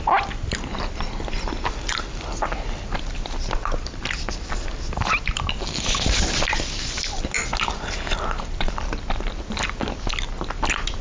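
Close-miked chewing of soft pan-fried dumplings filled with potato and mushroom by two people: wet mouth clicks and smacks throughout, with a louder, noisier sound about six seconds in.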